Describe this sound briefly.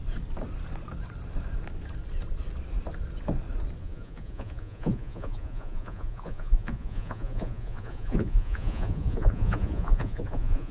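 Wind buffeting the microphone over small waves lapping and slapping irregularly against a fishing kayak's hull.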